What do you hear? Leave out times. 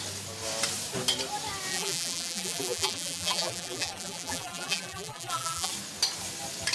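Pork, noodles and vegetables sizzling in a hot metal wok while being stir-fried, with a metal spatula scraping and clacking against the pan many times over the continuous sizzle.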